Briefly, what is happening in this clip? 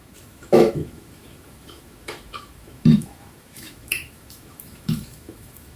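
Close-up mouth sounds of a person eating rice by hand.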